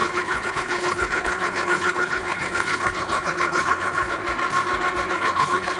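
Electric slow juicer (estrattore) running with a steady motor whine while fruit is pressed into its feed chute.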